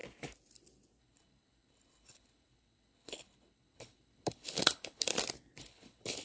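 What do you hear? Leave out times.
Plastic and foil packaging crinkling and tearing as watch straps are unwrapped and handled, in irregular bursts of rustling with quiet gaps between.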